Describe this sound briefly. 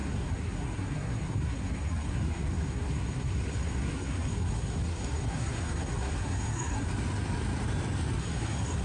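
Steady city road traffic: cars and motorbikes running around a busy roundabout, a continuous low rumble of engines and tyres.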